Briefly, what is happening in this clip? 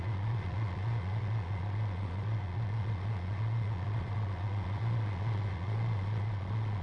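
Steady drone of a single-engine light aircraft's engine and propeller in cruise, heard from inside the cockpit, a low hum with an even hiss above it.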